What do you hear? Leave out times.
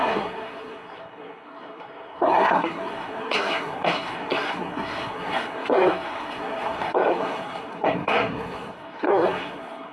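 A utensil knocking and scraping against a cooking pot as chicken keema filling is stirred.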